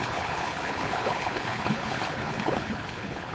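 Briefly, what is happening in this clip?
A dense shoal of pangasius catfish thrashing at the pond surface while feeding.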